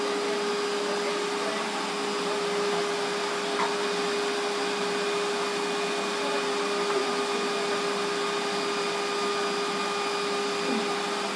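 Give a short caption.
Vacuum cleaner running steadily with a constant whine as its floor head is pushed across a tiled floor.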